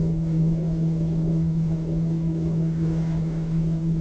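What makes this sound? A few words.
boat motor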